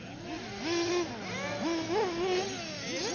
St. Louis Dirt Burners R/C Raceway, Kirkwood, Missouri, USA - R/C Dirt Track
Evening mayhem at St. Louis Dirt Burners R/C Raceway. Cars catching air on the jumps. Crashes - one into chain link fence. Shrieks.
Missouri, United States of America, 18 August 2020, 19:11